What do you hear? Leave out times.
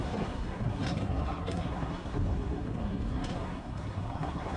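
Wind buffeting the microphone over a steady low rumble and open-water wash around a drifting fishing boat.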